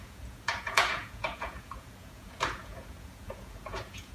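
Hardware of an aluminium crank window (lock and crank handle at the bottom of the sash) clicking as it is worked by hand: about seven sharp, irregularly spaced clicks.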